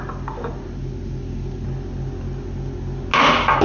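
A ceramic mug clinks lightly a few times on a stone countertop, then a faint steady low hum. Near the end, a sudden loud rush of noise sets in.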